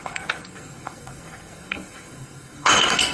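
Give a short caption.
Steel wrench clinking on a flywheel puller as its bolt is turned against the magneto rotor of a Honda CG motorcycle engine.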